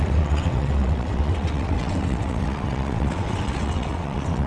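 Steady low rumble of outdoor city ambience, with traffic noise and no single clear event.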